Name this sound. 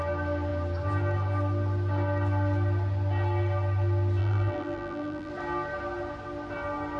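church bell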